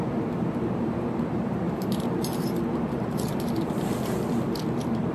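Keys on a lighter's keyring jingling lightly a few times as a corn cob pipe is relit, over a steady rushing noise.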